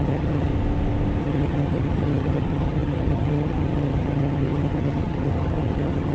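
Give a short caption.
Cotton stripper running steadily while stripping cotton, heard from inside the cab: an even machine drone with a constant hum that does not change.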